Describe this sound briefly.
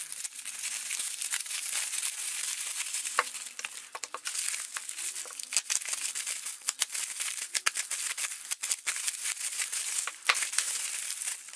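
Plastic bubble wrap crinkling and rustling as hands unwrap packed parts, with many small crackles throughout.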